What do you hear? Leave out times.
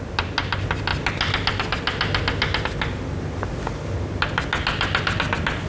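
Chalk tapping rapidly on a chalkboard as dotted lines are drawn.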